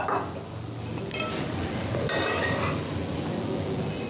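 A metal spoon scraping and clinking against a stainless steel pan while stirring and scooping up cooked mixed vegetables: a few short metallic scrapes and clinks about a second apart.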